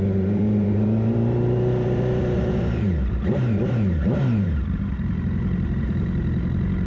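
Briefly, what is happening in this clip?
Sport motorcycle engine running while ridden in traffic. The revs rise and fall sharply a couple of times early on.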